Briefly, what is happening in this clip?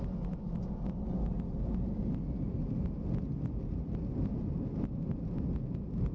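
Airbus A320 takeoff roll heard from inside the cabin: the jet engines at high thrust make a steady, heavy rumble as the airliner speeds down the runway. Small knocks and rattles from the cabin and landing gear sound throughout.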